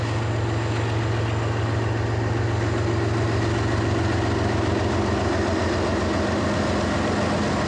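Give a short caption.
The diesel-electric locomotives of a loaded grain train, a BNSF GE ES44AC leading an EMD SD70MAC, pulling under power as they come close and pass: a steady, heavy, low engine rumble that grows louder.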